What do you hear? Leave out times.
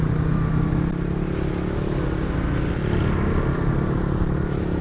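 ATV (quad bike) engine running under way, revving up and easing off by turns as it is ridden along a muddy dirt track.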